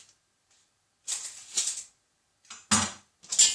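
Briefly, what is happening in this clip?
Baking paper crinkling and a knife cutting through a pizza on a wooden chopping board: short bursts of rustling and scraping with a few sharp knocks.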